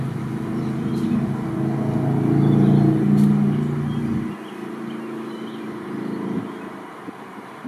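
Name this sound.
vehicle engine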